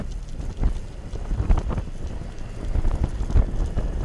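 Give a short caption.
Motorcycle engine running at road speed, its pitch stepping up and down with the throttle, under heavy wind buffeting on the bike-mounted microphone.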